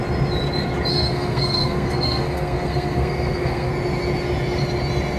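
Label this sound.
diesel locomotive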